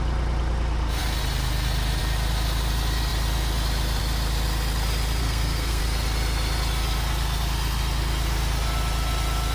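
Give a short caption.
Tractor engine running steadily at idle, a low constant hum.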